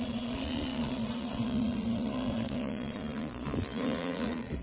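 Electric RC model plane's brushless motor and propeller running with a steady whine as the plane taxis on grass. About three and a half seconds in the throttle drops, comes up briefly in a short rise and fall of pitch, and cuts off near the end.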